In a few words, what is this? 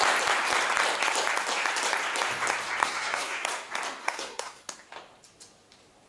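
applause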